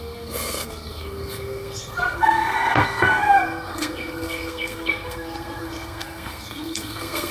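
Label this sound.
rooster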